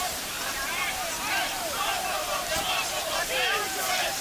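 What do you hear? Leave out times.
Distant voices of football players shouting and calling to each other on the pitch, faint and scattered.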